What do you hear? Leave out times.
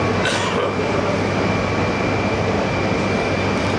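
Stationary 200 series Shinkansen train humming steadily at the platform, a low hum under a constant high-pitched whine.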